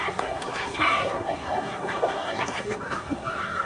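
Several voices calling and shouting over one another, many of them high-pitched, with no clear words: players and sideline spectators at a youth football match.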